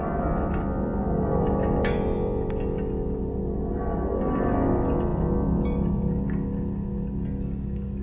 Soundscapes > Nature
Text-AeoBert-Pad-pings-12
Here are a few edits from a long recording (12 hour) of storm Bert November 2024 here in central Scotland. The sounds are both the wind swelling on the harp in addition to the rain hitting the strings of my DIY electric aeolian harp. THis is a selection of short edits that reflect the more interesting audio moments captured.
pings, rain, moody, aeolian, storm, swells